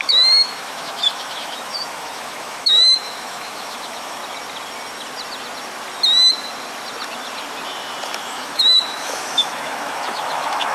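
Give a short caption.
Adult killdeer calling repeatedly.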